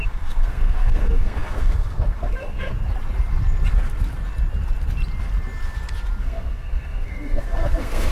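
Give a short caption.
Wind buffeting the microphone over sloshing sea water.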